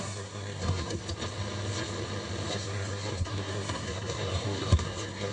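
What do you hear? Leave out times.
Static and hiss from the Sony WM-F63 Walkman's AM/FM radio as its tuning wheel is turned between stations, over a steady low hum.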